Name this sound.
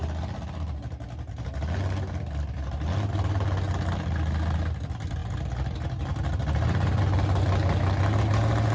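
car engine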